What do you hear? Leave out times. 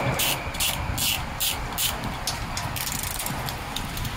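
Hand ratchet working a skid plate bolt under a motorcycle's engine.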